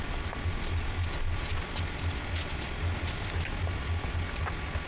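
Computer mouse clicks: a few sharp, irregular clicks about a second apart, over a low hum.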